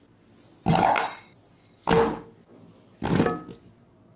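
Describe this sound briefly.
Sharp knocks and clicks of potato pieces and utensils in the kitchen.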